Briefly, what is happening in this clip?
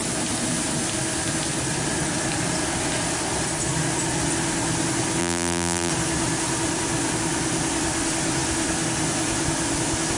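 Steady drone of the running machinery of a polypropylene staple fiber production line: a constant hum with a few held tones over a hiss-like noise, unchanging throughout.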